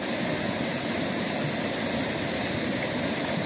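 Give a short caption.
Wood fire burning strongly in a small metal wood-burning camp stove, a steady rushing hiss of flame with hardly any crackle.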